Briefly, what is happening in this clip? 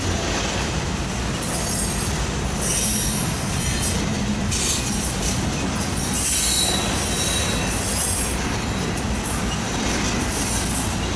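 Freight train of double-stack container cars rolling past: a steady rumble and clatter of wheels on rail, with brief high-pitched wheel squeals now and then, heard from inside a car.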